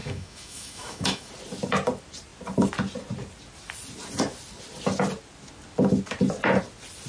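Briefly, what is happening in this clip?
Long, thin wooden rolling pin (oklava) rolling out yufka dough on a table: irregular runs of soft wooden knocks and rubbing against the tabletop, with short pauses between strokes.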